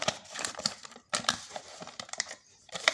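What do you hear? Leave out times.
Cadbury Dairy Milk chocolate bar wrapper being opened by hand: the purple outer wrapper and the inner aluminium foil crinkle and tear as they are unfolded and peeled back.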